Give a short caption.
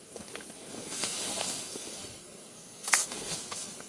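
Rustling and scraping of ice-fishing rods and gear being handled on the ice.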